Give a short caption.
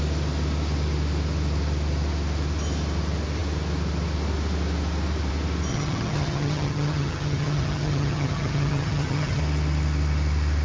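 Diesel-hauled passenger train pulling out of the station, a steady low engine drone as its coaches move past.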